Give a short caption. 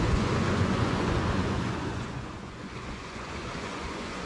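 Ocean surf on the shore.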